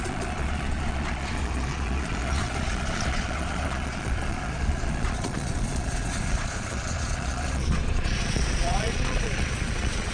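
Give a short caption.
Vehicle on the move: a steady engine sound with road and wind noise.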